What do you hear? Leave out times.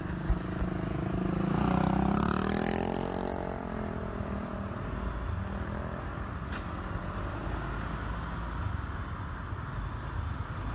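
Motor scooter engine running under way in town traffic.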